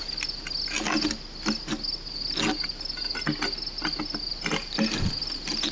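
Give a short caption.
Crickets trilling faintly and steadily, with about ten irregular sharp knocks and clinks of a steel pry bar worked in the split of a granite block.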